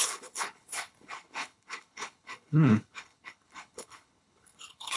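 Crunchy corn snacks (Cheese & Bacon Cornados) being chewed with the mouth close to the microphone: a run of sharp crunches, about three a second. There is a short low hum from the voice about three seconds in.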